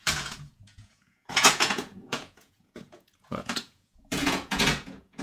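Handling of a metal trading-card tin: a few separate scrapes and light knocks as the tin and its lid are moved and set down on a stack of other tins.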